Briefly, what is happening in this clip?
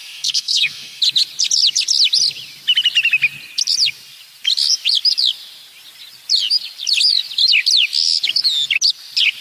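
Songbird singing.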